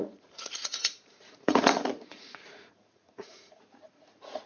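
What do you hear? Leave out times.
Hard tools and workpieces being handled on a workbench.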